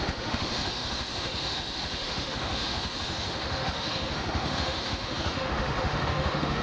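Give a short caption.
Homemade circular sawmill driven by a single-cylinder stationary diesel engine, running steadily while its large blade rips along a long log, a high saw whine over the engine.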